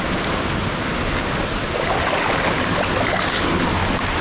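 Water splashing as a hooked bass is fought in toward the shore, over a steady wind rumble on the microphone; the splashing is strongest a little past the middle.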